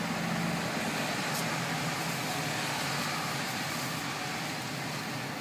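Steady road noise heard inside a moving car: engine hum and tyre noise on a wet road.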